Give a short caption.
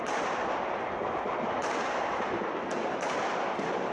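Fireworks and firecrackers going off in a dense, continuous string of bangs and crackles.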